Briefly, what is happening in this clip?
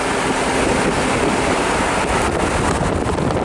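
Wind rushing over the microphone and road noise from a vehicle driving along, a steady loud rush with no engine tone standing out.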